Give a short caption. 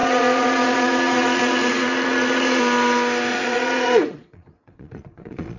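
Electric stick blender running in a jug of soap batter of oils and lye solution, mixing it toward trace.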